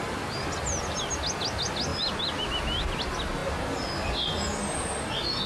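A songbird sings one phrase of quick, falling notes about half a second in, followed by a few short bird calls, over a steady outdoor hiss and low rumble.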